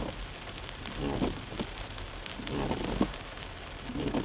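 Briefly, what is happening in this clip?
Heavy rain drumming on a car's roof and windshield, heard from inside the cabin.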